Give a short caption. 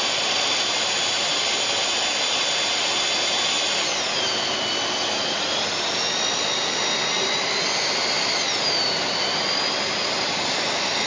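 Electric pipe facer of an HDPE butt fusion machine running with a steady high motor whine, trimming the pipe ends.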